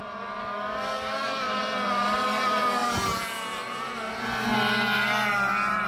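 A radio-controlled speed boat running flat out across the water, its motor giving a steady high-pitched note. The note gets louder about four seconds in as the boat comes closer.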